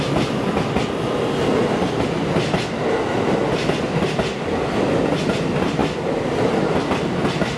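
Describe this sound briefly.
JR West 223 series 1000 electric train pulling out.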